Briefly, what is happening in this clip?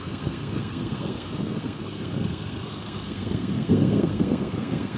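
Vintage tractor engines running in the field, a steady mechanical rumble with uneven swells.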